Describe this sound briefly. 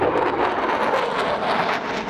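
Jet noise from an EA-18G Growler's twin General Electric F414 turbofans as the jet turns and passes. The noise is loud and rushing, with a crackle running through it.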